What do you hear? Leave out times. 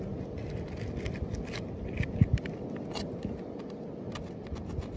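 Small blade scraping algae off a turtle's shell in short scratchy strokes, over a steady low rumble.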